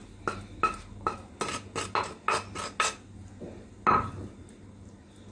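Wooden spoon knocking and scraping against a non-stick frying pan as cooked chicken pieces are pushed out: short knocks about three a second for about three seconds, then one louder knock about three and a half seconds in.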